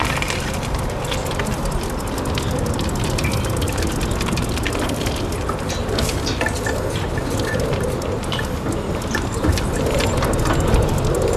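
Steady low rumble of wind and movement noise on a walking person's camera microphone, with scattered faint clicks and rattles.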